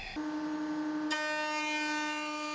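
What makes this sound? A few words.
router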